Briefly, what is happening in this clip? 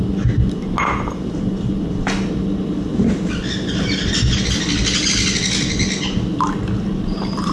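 Water poured from a cup into a small plastic dish lined with paper towel, with a few sharp knocks and clinks as the cup and dish are handled. Birds chirp on and off in the background.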